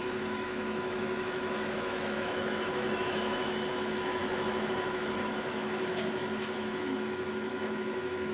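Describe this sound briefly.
Steady hum inside a double-decker bus's upper deck, its engine and on-board machinery running evenly with constant tones and no rise in pitch, with a few faint clicks.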